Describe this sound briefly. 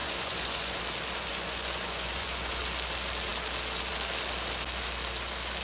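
Sotanghon glass-noodle broth simmering in a wok, a steady bubbling hiss with a low hum underneath.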